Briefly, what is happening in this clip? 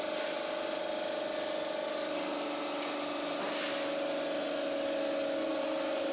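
Hydraulic press block-making machine running.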